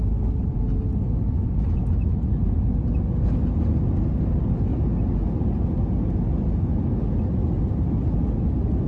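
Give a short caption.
Loud steady rumble inside the cabin of an Airbus A320 as it rolls along the runway after landing.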